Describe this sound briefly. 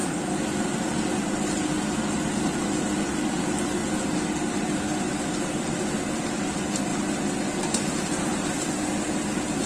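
Chicken wings and potatoes simmering in curry sauce in a frying pan, a steady sizzling and bubbling over a constant low hum.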